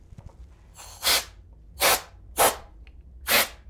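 Can of compressed-air duster giving four short blasts about a second apart, starting about a second in, blowing dust out from between the clear panes of a control panel.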